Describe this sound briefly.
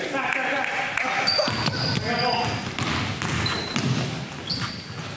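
Basketball game sounds in a large gym.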